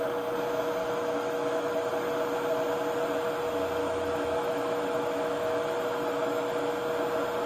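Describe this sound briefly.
Hot-air rework station blowing steadily: an even airflow hiss with a constant hum in it. It is reflowing solder paste into new balls on a BGA NAND flash chip being reballed.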